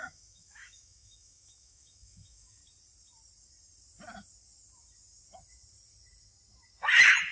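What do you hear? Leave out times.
Monkeys making short, sudden sounds.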